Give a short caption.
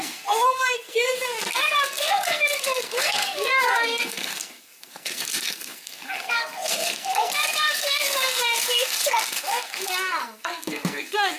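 Young children's voices talking and calling out in a small room.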